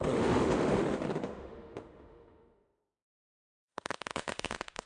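Fireworks: a loud burst about a quarter second in that fades away over about two and a half seconds, then after a short gap a rapid run of sharp crackling cracks near the end.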